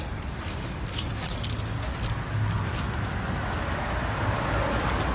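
Keys jangling in a quick cluster of three bright clinks about a second in, over a steady low rumble.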